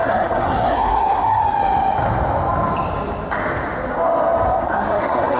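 Indoor football in a sports hall: the ball kicked and bouncing on the hard floor, with players and spectators calling out, echoing in the large hall.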